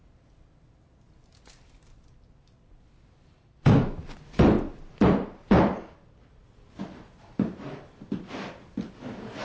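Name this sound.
thud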